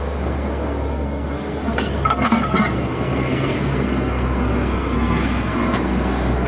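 A few sharp metallic clinks about two seconds in, as the steel drive pin is dropped into a metal pail, with a couple of lighter clicks near the end. A steady low rumble runs underneath.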